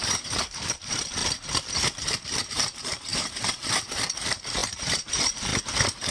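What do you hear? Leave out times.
Metal crown bottle caps shaken together in a steady, rapid rhythm, a continuous bright clinking rattle.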